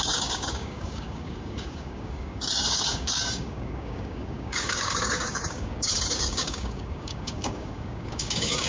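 City street background with five short bursts of high hissing noise, each under a second long.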